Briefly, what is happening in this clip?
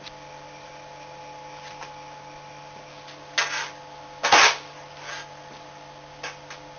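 A steady hum with a handful of short, sharp knocks and clicks at irregular intervals.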